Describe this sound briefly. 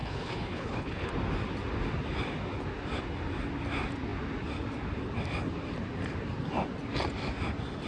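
Steady outdoor street ambience with the wash of passing road traffic.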